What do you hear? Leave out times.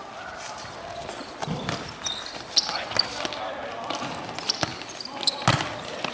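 Futsal ball being kicked and bouncing on a hard court floor.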